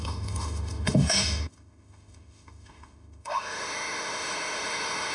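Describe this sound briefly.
Thick custard tipped from a ceramic bowl into a stainless steel bowl.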